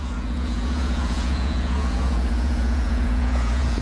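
Low, steady drone of a motor vehicle engine running, with a deep rumble beneath it, growing slightly louder in the first second.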